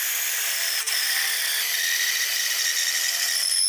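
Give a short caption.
Power drill spinning a square wooden stick through a jig of two jigsaw blades, the blade teeth rasping it down into a round dowel with a steady whine and scraping.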